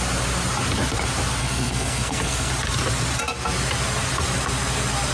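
Scattered light clicks and knocks of hands handling wiring and parts in a car engine bay, the sharpest about halfway through, over a steady low hum.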